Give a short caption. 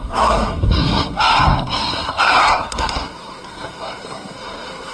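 Mountain bike riding fast down a dirt trail: wind on the microphone and tyres rumbling over the ground.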